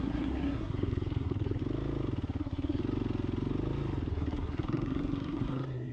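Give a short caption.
Dirt motorcycle engine running as the bike is ridden along a muddy dirt road.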